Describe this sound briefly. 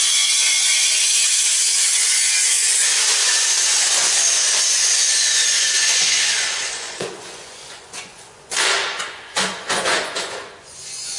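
Angle grinder with an abrasive cut-off disc cutting through a steel radiator mounting bracket, taking about 30 mm off the bottom mount.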